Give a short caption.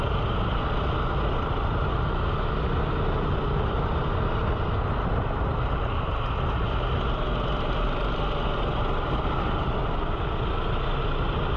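A 13 hp four-stroke single-cylinder rental kart engine running steadily at speed, heard from onboard the kart.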